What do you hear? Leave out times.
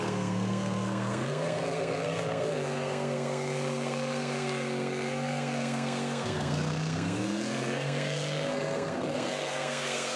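Lifted mud truck's engine running hard on the throttle as its big tires churn through deep mud, the engine note climbing, holding and falling again several times, over a steady wash of spraying mud and water.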